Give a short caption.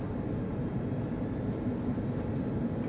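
Airbus A340-300 cabin noise on final approach: a steady rumble of the four CFM56 engines and rushing airflow, heard from inside the cabin.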